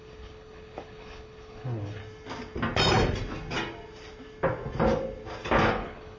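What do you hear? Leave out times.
Aviation snips cutting thin sheet steel.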